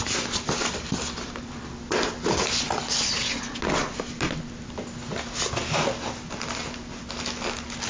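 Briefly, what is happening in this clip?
Plastic crinkling and rustling with a handful of sharp light clicks and knocks.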